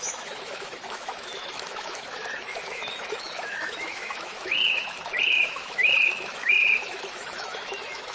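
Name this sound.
stream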